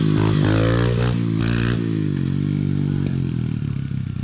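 Kawasaki KLX110 pit bike's small single-cylinder four-stroke engine revving up and down as the rider holds a wheelie, then running steadier and lower after about two seconds.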